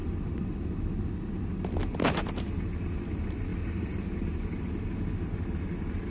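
Steady low rumble of a running vehicle, with one short sharp knock a little under two and a half seconds in.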